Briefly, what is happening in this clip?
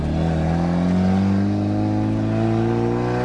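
Turbocharged 4G63 inline-four of a Mitsubishi Lancer Evolution 8 at full-throttle acceleration, heard from inside the cabin.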